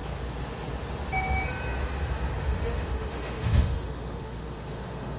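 Cabin sound inside a Yokohama Municipal Subway 3000V-type car: steady hum and hiss with the air conditioning running, a sharp click just after the start and a heavier thump about three and a half seconds in.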